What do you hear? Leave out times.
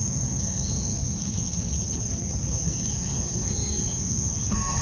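Mourning dove cooing.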